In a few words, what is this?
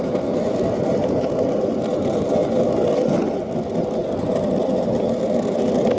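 wheels rolling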